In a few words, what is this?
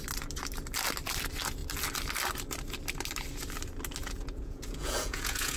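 card pack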